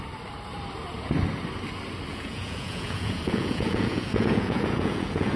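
Small ground fountain firework spraying sparks: a steady hiss dotted with sharp crackles and pops, which grow denser about three seconds in.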